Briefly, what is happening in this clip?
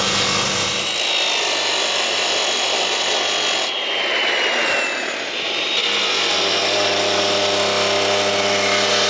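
Bench grinder's wire wheel scrubbing rust off a steel angle bar, its motor humming steadily.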